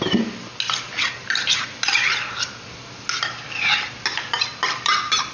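Metal spoon scraping and clinking against a stainless-steel measuring cup and mixing bowl as thick mayonnaise is scooped out: a quick run of clinks and short scrapes, after a dull thump at the start.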